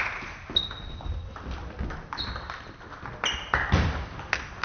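Table tennis ball clicking off the bats and the table: a few scattered hits, then a quicker run of hits over the last second and a half. Two short high squeaks come in between.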